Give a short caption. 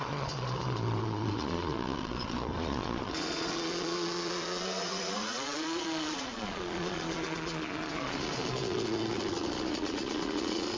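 Yamaha Banshee's two-stroke twin engine under way on a trail.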